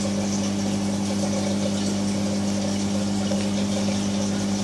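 Marine reef aquarium's pumps humming steadily over the even rush of circulating water.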